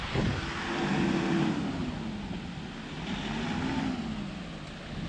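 Engine of a small box truck revving up and down repeatedly as it strains against a tow strap on wet grass. It fails to move the heavy, non-starting truck camper.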